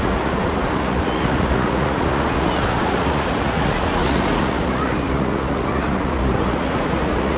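Small Gulf of Mexico surf breaking and washing up the beach, a steady, even rush of waves.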